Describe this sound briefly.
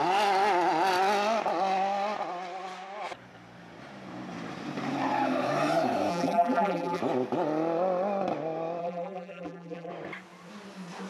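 Rally cars coming through a hairpin one after another, three passes. Each engine note rises and falls as the car brakes, turns and accelerates away through the gears.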